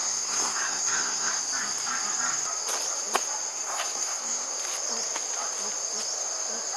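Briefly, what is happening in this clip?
A steady, high-pitched insect chorus of crickets, ringing on without a break. Short runs of faint, quick chirps come and go several times beneath it.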